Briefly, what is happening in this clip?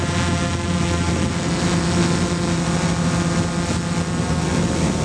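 Gaui 330X-S quadcopter's brushless motors and propellers in flight, heard from the camera on board.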